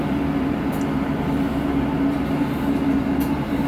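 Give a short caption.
Steady low machine hum with one strong droning tone, unchanged throughout.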